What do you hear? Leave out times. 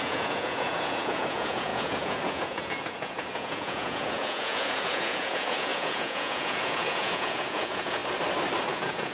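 Mixed freight train's tank cars and covered hoppers rolling past close by: a loud, steady rumble of steel wheels on rail with a rhythmic clickety-clack over the rail joints.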